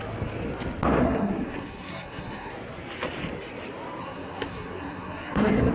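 Two loud sharp bangs, about a second in and near the end, each followed by a short rumbling fade, with a few fainter clicks between.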